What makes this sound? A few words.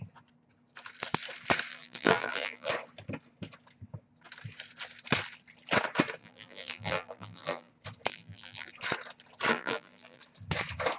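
card pack wrapper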